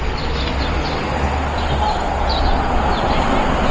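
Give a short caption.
Street traffic noise heard from a bicycle.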